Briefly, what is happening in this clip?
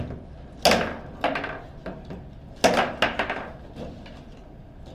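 Table football rally: the ball cracking against the rod-mounted player figures and the table's walls, with rods sliding and clacking, in irregular flurries of sharp knocks separated by short lulls.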